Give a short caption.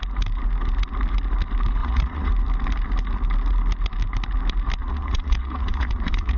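Mountain bike ridden along a dirt trail, heard through a GoPro action camera: a steady low wind rumble on the microphone with rattling and many clicks from bumps in the trail.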